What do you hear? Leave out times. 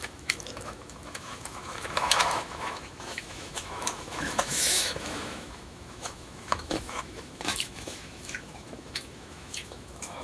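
Close-miked eating sounds: wet chewing with many small clicks and crunches, broken by a few longer slurps of noodles and spicy beef soup (yukgaejang).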